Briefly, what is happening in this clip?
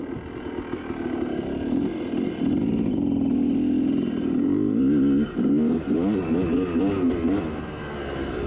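Dirt bike engine revving up and down as it is ridden along a trail, with scattered knocks and clatter.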